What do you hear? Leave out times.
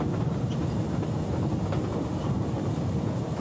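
A locomotive running along the line, heard from inside its cab: a steady rumble of engine and wheels on the rails, with a few faint clicks.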